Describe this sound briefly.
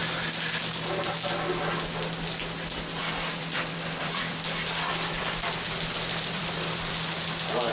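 Water from a hose spraying against a car's underbody and splashing onto the floor, rinsing off Simple Green degreaser: a steady hiss of spray.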